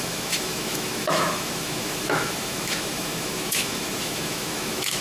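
A few light, scattered clicks from handling a French-beaded flower and its wire stem while floral tape is wrapped on: one sharper click about a second in, then three fainter ticks spread over the next few seconds.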